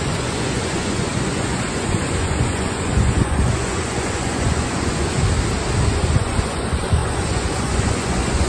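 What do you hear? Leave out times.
Wide, low curtain waterfall pouring over a rock ledge into a pool, heard up close: a steady, full rush of falling water.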